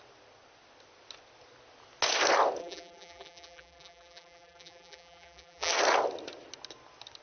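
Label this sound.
pistol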